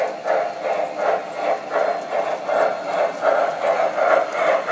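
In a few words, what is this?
model steam locomotive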